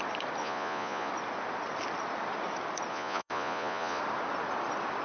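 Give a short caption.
Two kittens eating dry cat food from a plastic tray: a few faint sharp clicks and crunches over a steady faint hiss.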